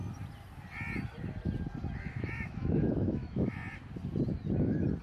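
Crows cawing several times, about a second or so apart, over a low, gusty rumble.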